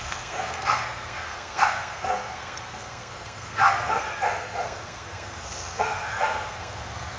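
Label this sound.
dog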